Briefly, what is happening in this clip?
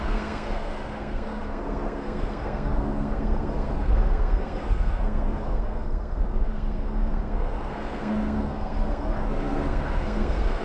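Lancair Evolution's Pratt & Whitney PT6A turboprop idling on the ground with the propeller turning: a steady, even drone with a constant hum.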